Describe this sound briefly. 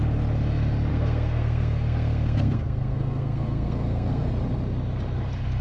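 ATV (four-wheeler) engine running under way as it is ridden along a rough grass track.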